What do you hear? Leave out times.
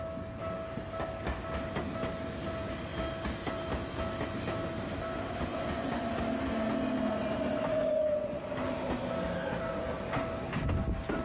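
Tokyu 8500 series electric train pulling slowly out and rolling past close by, with a steady high hum throughout.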